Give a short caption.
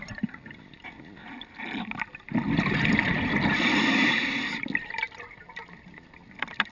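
A scuba diver's regulator breathing underwater.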